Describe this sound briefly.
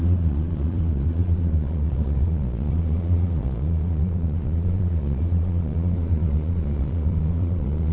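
Car driving at a steady speed: continuous low rumble of road and engine noise.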